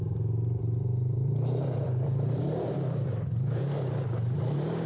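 Polaris RZR side-by-side's engine running steadily, then revved hard about one and a half seconds in, its pitch surging up and down about once a second while the tyres spin and scrabble in loose dirt: the stuck machine straining for traction to climb back onto the road.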